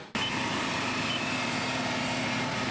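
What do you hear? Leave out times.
Kubota DC70 combine harvester's diesel engine running steadily at a constant pitch as the machine drives along on its tracks.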